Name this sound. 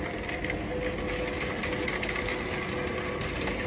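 machine hum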